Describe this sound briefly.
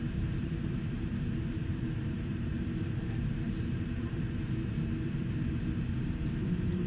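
Steady cabin rumble of a Boeing 787-9 on the ground with its GEnx-1B engines at idle, heard inside the cabin, with a steady low hum and a faint high whine.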